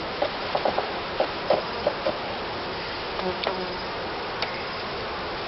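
Honeybees buzzing steadily over an open hive. Sharp wooden clicks and knocks come in a quick cluster in the first couple of seconds and again a few times near the middle, as a comb frame is worked loose and lifted out of the hive body.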